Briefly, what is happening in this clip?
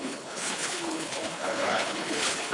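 Indistinct, murmured speech.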